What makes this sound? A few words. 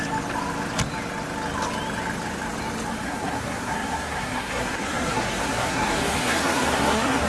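traffic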